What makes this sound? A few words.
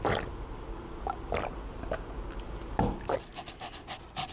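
dog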